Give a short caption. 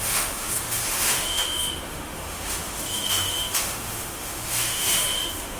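Cricket chirping.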